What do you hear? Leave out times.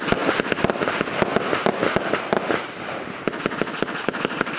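Baron Burgh 100-shot firework battery firing: a dense, rapid run of shots and aerial bursts.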